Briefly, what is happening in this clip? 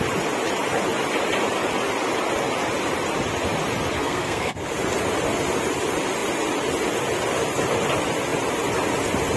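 Steady hiss of rushing water.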